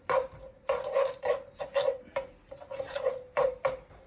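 Slotted wooden spatula scraping across a nonstick frying pan, stirring diced onion and garlic in oil: quick, irregular scrapes, about two or three a second.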